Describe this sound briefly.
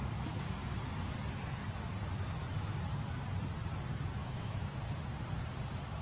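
Steady outdoor ambience.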